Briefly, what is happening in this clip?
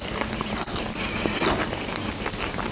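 Close-miked chewing of a sushi roll, with many irregular sharp mouth clicks and crunches.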